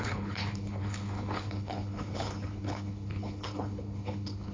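A person eating: chewing and small scattered clicks of the fork and food, over a steady low hum.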